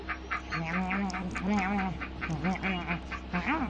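A man laughing hard in quick, repeated pulses, about five or six a second, with his voice wavering up and down between them.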